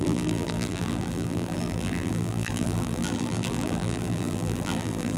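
Buffet dining-room bustle: a steady murmur of diners with scattered clinks of dishes, cutlery and serving tongs, and one sharp clink about two and a half seconds in.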